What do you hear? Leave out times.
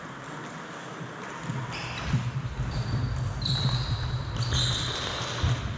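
Table tennis rally: the celluloid-type ball clicking off the bats and the table, with short high squeaks of shoes on the wooden hall floor.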